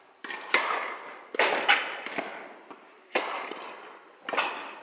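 Tennis rally: a serve, then the ball struck by rackets and bouncing on the court, a string of sharp pops about half a second to a second apart, each ringing on in the echo of a large indoor tennis hall. The loudest pop, the serve, comes about three quarters of a second in.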